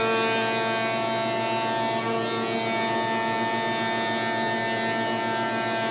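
Woodworking shaper running with a steady, whining hum that holds the same pitch throughout.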